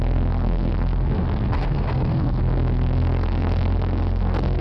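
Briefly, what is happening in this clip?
Car engine and road noise heard from inside a moving car: a loud, steady low engine drone under a constant rush of tyre and wind noise, the engine pitch stepping up and down a few times.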